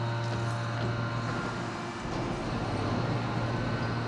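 Steady hum and whine of the hydraulic system of a 2500 t open die forging press and its 8 t manipulator while forging hot steel. About two seconds in the hum gives way to a deeper rumble.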